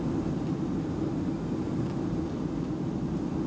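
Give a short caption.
Steady cabin noise inside a Boeing 737-300 by an over-wing window: airflow and the CFM56-3 turbofans running on descent, an even low rush with a faint steady hum above it.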